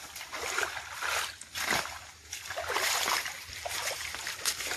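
Footsteps wading through shallow, muddy swamp water: irregular sloshing and splashing, with one sharp click about two seconds in.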